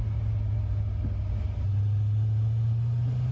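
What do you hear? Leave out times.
LS V8 engine in a 1999–2004 Mustang running under way, heard from inside the cabin as a steady low drone.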